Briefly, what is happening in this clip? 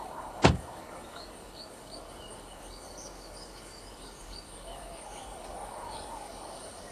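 Outdoor ambience of birds chirping over a steady high insect hum.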